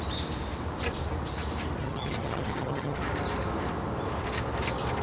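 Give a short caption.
Outdoor ambience: small birds chirping now and then over a steady low hum, with many short sharp clicks and rustles scattered throughout.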